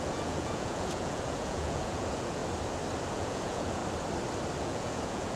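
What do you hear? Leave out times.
White water of a woodland river pouring over rocks at a small waterfall: a steady, even rush.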